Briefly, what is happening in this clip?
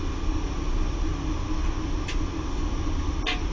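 Circulation pump on a Laddomat 21 wood-boiler loading unit running with a steady hum and low rumble.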